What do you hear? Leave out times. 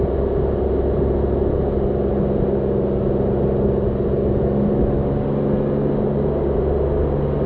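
Motorcycle engine running at road speed under wind and road noise, its pitch shifting in steps a few times as it changes speed.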